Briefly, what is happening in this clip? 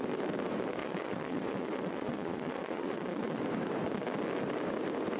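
Dense aerial fireworks barrage, many shells bursting in quick succession so that the bangs and crackles run together into a steady roar.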